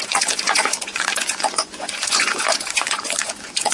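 Spatula stirring a thick, foamy slime mixture of PVA glue and shaving foam in a glass bowl, making irregular soft squishing and clicking sounds.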